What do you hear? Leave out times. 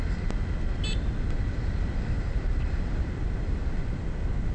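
A Honda CB150R's single-cylinder engine running as the motorcycle rides along, heard through heavy wind rush on an action camera's microphone.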